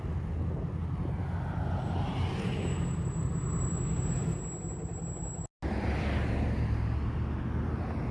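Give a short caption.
Road traffic.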